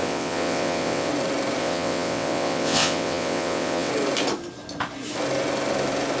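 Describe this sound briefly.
Maier blindstitch sewing machine with a Racing PW belt puller running steadily as it stitches fabric.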